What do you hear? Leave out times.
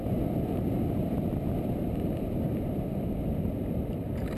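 Steady rush of airflow over a hang glider's wing-mounted camera in gliding flight, wind buffeting the microphone with a dull, low noise.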